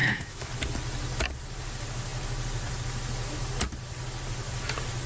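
Steady low electrical hum, with three short sharp mouse clicks at about a second and a half, three and a half and four and a half seconds in.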